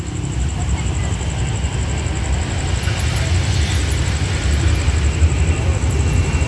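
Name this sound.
train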